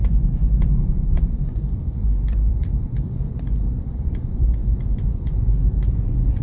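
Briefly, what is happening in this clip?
Car cabin noise while driving slowly: a steady low rumble of the engine and tyres.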